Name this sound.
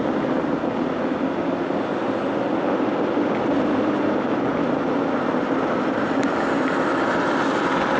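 car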